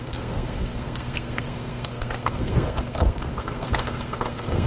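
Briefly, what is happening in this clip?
Plastic battery holder being pried and pushed out of a small device's case by hand.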